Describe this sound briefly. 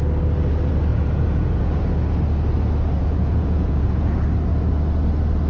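Steady low rumble of engine and road noise inside the cab of a van driving at highway speed.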